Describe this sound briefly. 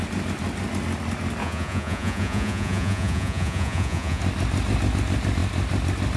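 A motorcycle engine running on its first start, idling with a steady beat.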